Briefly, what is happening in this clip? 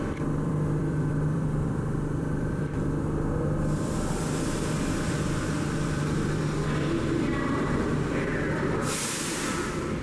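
A stationary R32 subway train hums steadily.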